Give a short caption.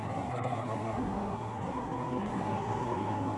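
Street traffic: car engines and tyres running steadily on the road, slowly growing louder as cars approach the intersection.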